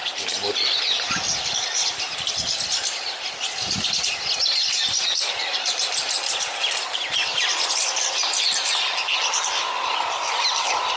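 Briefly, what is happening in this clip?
Rosy starlings chattering: a dense, continuous stream of short, high chirps and squeaky whistled notes.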